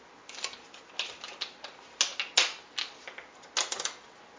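Hario ceramic burr hand coffee grinder's adjustment nut clicking as it is twisted to set the grind size, each snap one grind step: irregular sharp clicks, singly and in quick runs, loudest about two and a half seconds in.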